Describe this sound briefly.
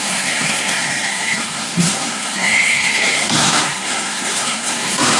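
Kitchen wall-cabinet doors being swung open and shut.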